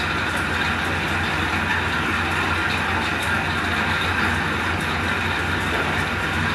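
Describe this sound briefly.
Steady background noise with a low hum, unchanging throughout.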